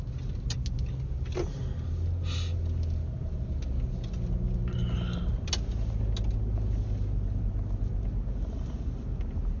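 Car driving slowly, heard from inside the cabin: a steady low engine and road rumble with a few faint clicks and rattles.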